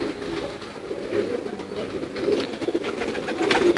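Domestic pigeons cooing faintly and low, with a few soft clicks.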